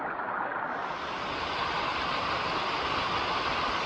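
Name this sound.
stream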